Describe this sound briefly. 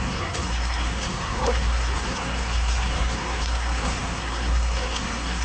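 Chicken and mushroom stew simmering and bubbling in a frying pan on a gas stove, over a steady low hum.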